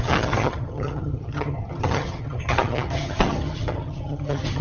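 Cardboard gift box being handled and set down: a few sharp knocks and light rustles of the box, the sharpest about three seconds in, over a steady low hum.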